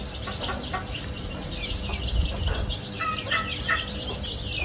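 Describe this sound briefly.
Chickens foraging on bare ground, giving scattered short clucks and chirps.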